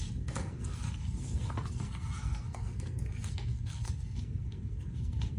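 Gloved hands handling the layers of a shot-through homemade armor plate: soft rustling of fabric and scattered light taps and scrapes, over a steady low hum.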